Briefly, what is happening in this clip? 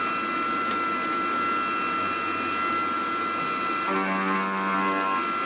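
Small benchtop milling machine running with a steady motor whine while an end mill cuts the aluminium and brazing filler on a model engine crankcase.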